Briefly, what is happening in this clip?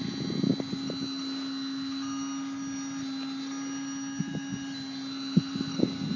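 Control-line stunt model aircraft motor running steadily at a constant high pitch.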